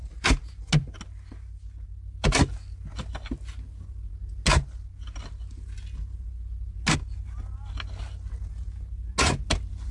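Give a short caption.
Pickaxe and shovel digging into hard, dry, stony earth.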